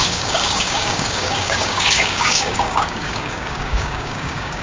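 Batter-coated stuffed potato deep-frying in hot oil: a steady sizzle with irregular small crackles.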